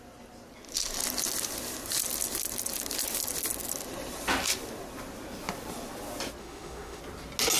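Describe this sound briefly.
Metal dishes and cutlery clinking and knocking in a kitchen, with a few stretches of hissing noise between the clinks.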